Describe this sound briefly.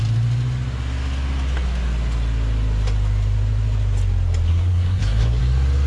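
Toyota 4x4 rock crawler's engine revving up and down at low speed as it climbs a rock ledge, its pitch rising and falling several times.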